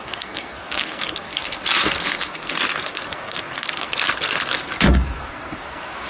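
Plastic wrapper of a pack of sliced provolone cheese crinkling as it is pulled open and the slices are peeled out. About four and a half seconds in comes a single thump as the pack is set down on the truck's tailgate, leaving the steady rush of the stream.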